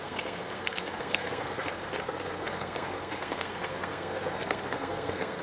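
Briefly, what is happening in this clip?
A basin of thick tomato-and-pepper adjika simmering, giving a steady bubbling hiss with irregular sharp pops as thick bubbles burst.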